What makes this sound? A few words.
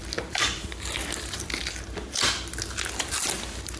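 slime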